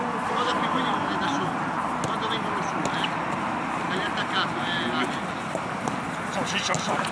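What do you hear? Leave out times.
Players shouting and calling to each other across a football pitch, a steady blur of distant voices.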